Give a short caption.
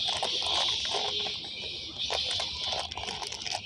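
Thin plastic fish bag crinkling and rustling in the hands, with scattered small crackles and clicks, over a steady high-pitched hiss.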